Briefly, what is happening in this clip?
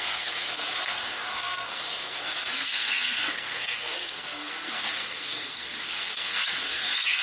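Garden hose spray nozzle spraying water onto a grease pail and the concrete floor around it, rinsing off degreaser and loosened grease.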